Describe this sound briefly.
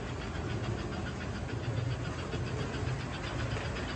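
Several toy electric trains running together around a layout: a steady rumble and clatter of metal wheels and motors on metal track, with a fast, even clicking over it.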